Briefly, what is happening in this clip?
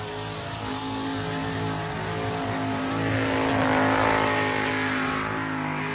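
A burnout car's engine held at high, steady revs while its spinning tyres pour out smoke.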